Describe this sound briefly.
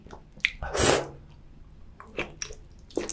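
Close-miked chewing of boiled octopus: sticky, wet mouth sounds and many sharp little clicks, with a few louder bites and smacks along the way.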